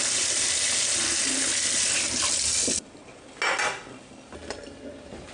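Kitchen tap running at full flow as hot boiled eggs are quenched under cold water to stop them cooking. It is shut off abruptly about two and a half seconds in, followed by a couple of light clinks of dishes.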